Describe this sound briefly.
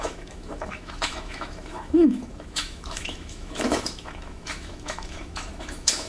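Close-up mouth sounds of a person eating fatty braised intestine.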